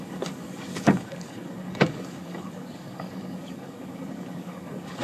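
Small boat sitting on calm water: a low steady hum with three sharp knocks, about a second in, two seconds in, and a slightly longer one near the end.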